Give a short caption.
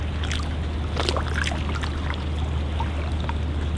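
Water trickling and lapping among shoreline rocks, with many small scattered clicks and splashes.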